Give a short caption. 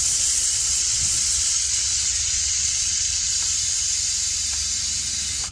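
Miniature railway locomotive hissing loudly and steadily, like gas blowing off.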